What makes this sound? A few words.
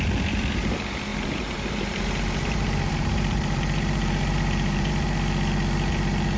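diesel generator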